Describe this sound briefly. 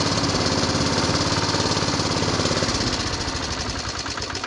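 1976 Rover Prince 19 lawn mower's small single-cylinder engine running after a cold start, its note wavering a little; the engine is tired.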